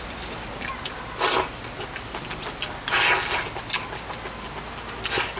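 A person eating soupy spicy hot pot from a bowl with chopsticks: three short slurps, about one and a half seconds in, about three seconds in and near the end, with light clicks between them.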